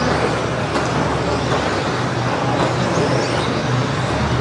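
1:10 scale electric stadium trucks racing on an indoor clay track: a steady, even rush of motor and tyre noise.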